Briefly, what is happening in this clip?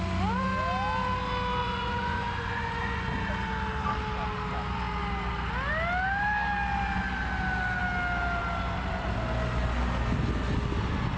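Emergency vehicle sirens on a fire engine and an ambulance wailing as they pull away, several overlapping tones sweeping up and down in pitch.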